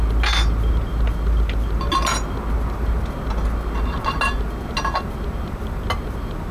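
Irregular metal clinks and taps, about seven, as pliers handle the tin lid of a Swiss Army Notkocher 71 emergency stove and set it down on the burning can to smother the flame.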